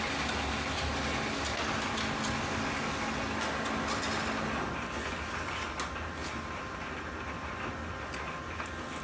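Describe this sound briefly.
Laser printer-copier printing a sheet of ceramic transfer paper.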